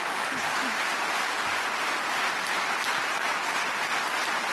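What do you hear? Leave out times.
Theatre audience applauding steadily.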